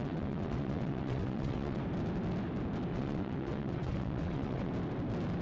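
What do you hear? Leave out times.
Aerial firework shells bursting in a dense, continuous barrage, the bangs overlapping into one unbroken din with crackling on top.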